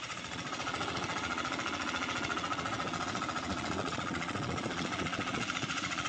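Small engine running steadily close by with a fast, even rattling beat.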